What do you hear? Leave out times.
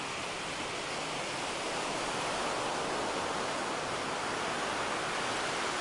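Ocean surf breaking on a sandy beach.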